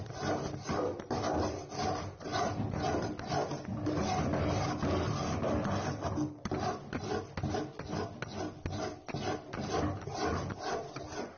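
Metal ladle stirring and scraping thick gram-flour batter in a metal kadai in fast, irregular strokes with no let-up. This is Mysore pak batter being stirred quickly after hot oil is added, so that it does not stick to the bottom of the kadai and burn.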